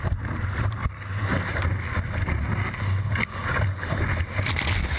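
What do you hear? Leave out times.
Rushing water and surf close to a surfboard-mounted GoPro, with wind buffeting the microphone as the board rides a wave and splashes of water over the camera.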